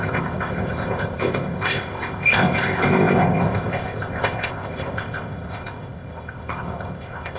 Rue de Mirepoix, Toulouse, France - metalic vibration 02
wind, scaffolding, metal moving structure
Captation : ZOOMh4n + AKG C411PP